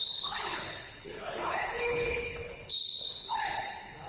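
A referee's whistle, blown twice about three seconds apart: each a sharp, high, steady blast that rings on in the gym.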